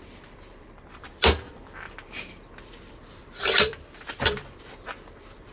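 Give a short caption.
Five sharp metal knocks, spaced irregularly, with a short scrape near the first, from tools working on an A/C compressor pulley held in a bench vise to drive out its worn bearing.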